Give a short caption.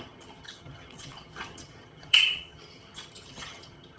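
Two people eating rice with their fingers from steel plates: chewing and lots of small wet clicks and smacks from mouths and hands mixing food.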